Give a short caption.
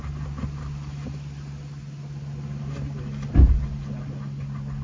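Steady low hum of an idling car engine.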